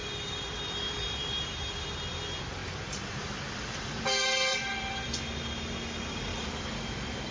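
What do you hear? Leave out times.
A column of farm tractors driving past, their diesel engines making a steady low rumble.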